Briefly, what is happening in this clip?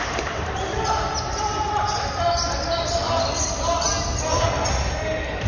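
A basketball being dribbled on a hardwood gym floor during play, amid indistinct voices of players and spectators in the gym.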